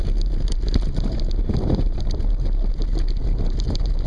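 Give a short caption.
Steady wind noise on the microphone, with the rattle and irregular knocks of a mountain bike rolling over a rough dirt trail.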